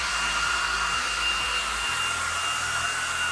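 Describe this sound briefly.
Kärcher cordless stick vacuum cleaner running steadily as its floor head is pushed over a carpet mat: a steady high motor whine over the rush of air.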